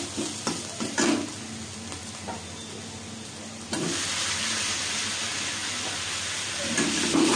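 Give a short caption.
Onions, green capsicum and tomato sizzling in hot oil in a wok while a spatula stirs and scrapes them, with a steady hiss and irregular scraping strokes.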